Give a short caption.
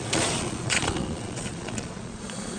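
Scattered sharp clicks and taps close to the microphone.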